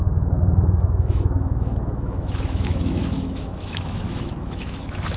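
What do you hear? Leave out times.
Wind buffeting the microphone: a steady low rumble.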